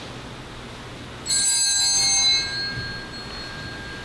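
A small altar bell rung, its bright ring starting suddenly about one and a half seconds in and fading over about a second, with a faint tone lingering.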